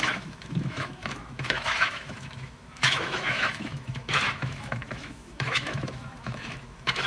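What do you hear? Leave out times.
A spoon stirring and tossing smashed green plums in their salty, watery seasoning in a bowl: irregular wet sloshing and scraping strokes.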